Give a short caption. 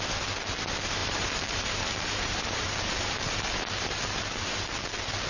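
Steady hiss of old film soundtrack noise, with a low hum and scattered crackles and pops.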